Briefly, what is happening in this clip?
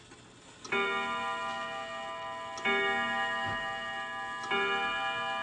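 Seth Thomas "Brookfield" banjo wall clock striking the hour on its gong rods.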